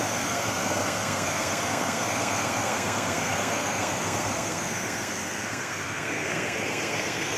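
Water pouring and splashing over a low weir, a steady rush that cuts off abruptly near the end.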